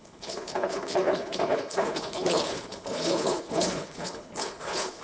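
Paddle roller worked back and forth over a resin-soaked glass-fibre bandage, giving a quick, uneven run of wet clicks and crackles. It is consolidating the GRP laminate, pressing the resin through the matting until the fibres disappear.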